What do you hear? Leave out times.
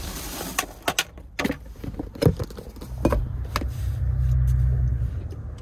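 Clothes rustling and scattered clicks, knocks and clatter as a person gets dressed and moves about inside a truck-bed camper shell, over a low rumble that comes and goes.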